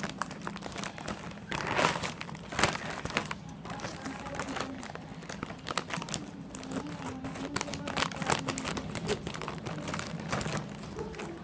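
Plastic courier mailer bag crinkling as it is cut open with scissors, in irregular crackles and snips. The loudest bursts come about one and a half to two and a half seconds in.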